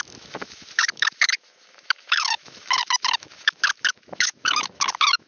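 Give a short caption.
Tall dry grass stalks brushing and scraping against the walker and the camera while pushing through a field: irregular rustling strokes, some squeaky.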